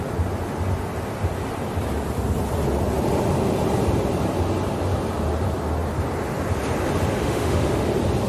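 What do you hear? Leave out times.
Ocean surf.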